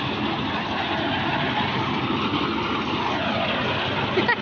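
Drum concrete mixer running with a steady mechanical drone. A quick run of short high chirps comes in near the end.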